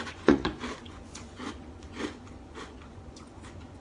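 A person crunching and chewing a mouthful of fruity candy cereal soaked in milk, a run of short crunches, the loudest about half a second in, thinning out near the end.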